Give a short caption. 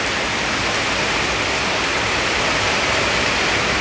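Heavy rain pouring down, a steady even hiss.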